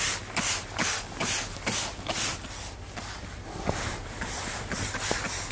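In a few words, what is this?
sprayer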